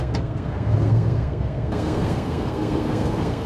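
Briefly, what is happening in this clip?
A locomotive cab rumbles steadily as the train rolls along the rails.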